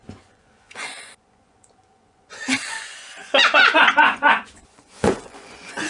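A woman laughing out loud, after a few short breaths and soft clicks; a single thump near the end.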